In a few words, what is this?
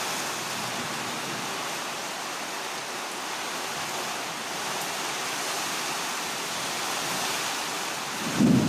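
thunderstorm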